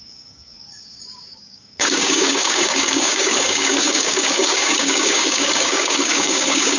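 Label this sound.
rain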